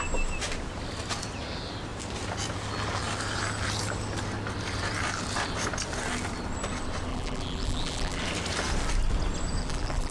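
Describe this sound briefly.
Knife and hands working a large salmon on a table covered with plastic sheeting: scattered clicks, scrapes and rustling of the plastic. A few faint bird chirps sound in the background.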